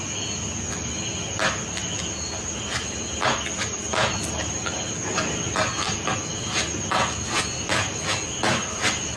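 A steady high-pitched insect trill, with about fifteen sharp clicks and taps scattered irregularly over it.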